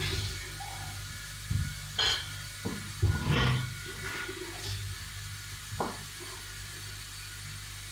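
A few sharp knocks and clatters of kitchen work at the counter, the loudest a little after two seconds and around three and a half seconds in, over a steady low hum.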